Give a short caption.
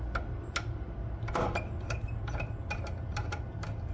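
Screwdriver tightening a terminal lug screw on a wire in a Square D three-phase disconnect: scattered small metal clicks and ticks.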